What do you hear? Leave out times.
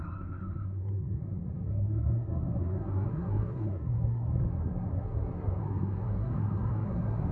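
2017 Chevy Impala's 3.6-litre V6 at full throttle from a standstill to about 60 mph, heard from inside the cabin, with the front tires squealing briefly at the launch.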